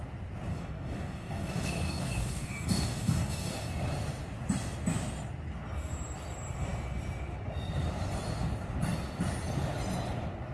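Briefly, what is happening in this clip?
Freight train's autorack cars rolling past: a steady rumble of steel wheels on rail, with high wheel squeal coming and going and a few sharp knocks.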